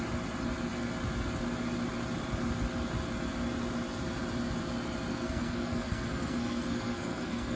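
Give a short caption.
2001 York 2-ton air conditioner running steadily: a constant machine hum with a pitched drone over a fluttering low rumble.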